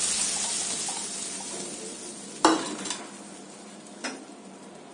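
Hot tempering oil with cumin, asafoetida and red chilli sizzling on dal, the sizzle dying away over the first two seconds. A sharp metal clink comes a little under three seconds in and a lighter one about four seconds in, cookware knocking against the pan.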